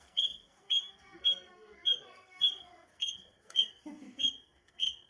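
A yellow duckling peeping: short, high-pitched peeps repeated evenly, about two a second.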